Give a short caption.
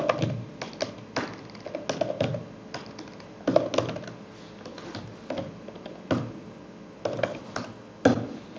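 Typing on a computer keyboard.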